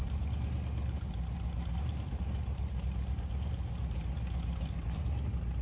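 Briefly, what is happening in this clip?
Chevy 383 stroker V8 of a Model T bucket hot rod running through open headers while the car drives slowly, a loud, steady exhaust note with no change in revs.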